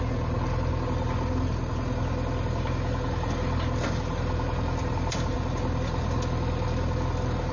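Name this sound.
backhoe loader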